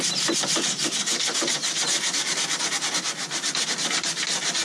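180-grit sandpaper worked by hand over the painted fiberglass of a tractor's inner fender, scuffing the surface in rapid, even back-and-forth strokes that stop just before the end. It is the scuffing done to give fiberglass resin a rough surface to bond to.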